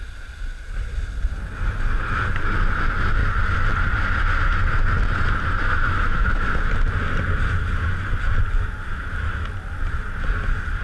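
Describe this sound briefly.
Skis scraping and chattering over wind-crusted snow on a downhill run, with wind rushing over the action camera's microphone.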